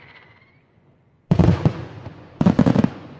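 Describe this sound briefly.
Aerial firework shells bursting.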